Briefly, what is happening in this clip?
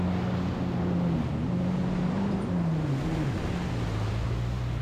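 Motorboat engine running under way.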